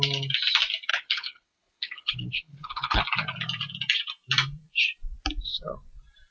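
Typing on a computer keyboard: quick runs of key clicks with a short pause about one and a half seconds in, then a few single clicks.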